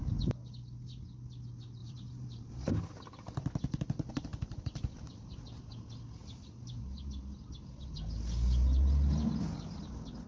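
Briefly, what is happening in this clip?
Water swishing in a plastic gold pan as fingers work through the concentrates.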